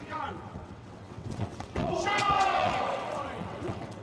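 A few dull thuds of strikes landing in a cage fight, then a loud shouted voice held for about a second from halfway through.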